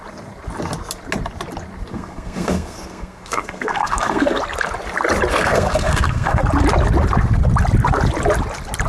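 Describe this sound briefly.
Small waves lapping and gurgling against a kayak hull with gusty wind rumbling on the microphone.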